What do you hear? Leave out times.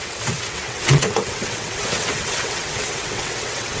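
Water rushing and splashing along the hull of a small sailboat under way, with wind buffeting the microphone.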